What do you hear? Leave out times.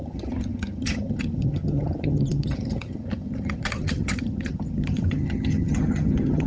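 Kittens purring steadily while suckling on a person's hand, with small wet sucking clicks over the purr.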